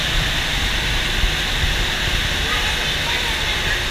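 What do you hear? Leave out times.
Outdoor ambience: faint, indistinct voices of people talking some way off, over a steady low rumble and hiss.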